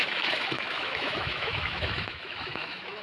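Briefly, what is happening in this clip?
Water sloshing and splashing around legs wading through shallow sea water, with wind buffeting the microphone and a few sharp clicks.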